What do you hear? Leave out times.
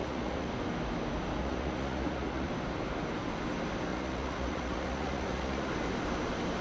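Steady rumbling background noise of a large train station hall, with no distinct events.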